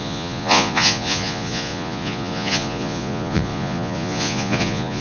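Handling noise from brush pens in their box: one sharp click about three quarters of a second in, then lighter clicks and rustling.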